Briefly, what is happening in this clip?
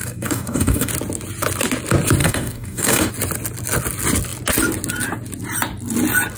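Clear plastic shrink-wrap being peeled and torn off a cardboard card box, crinkling and crackling irregularly.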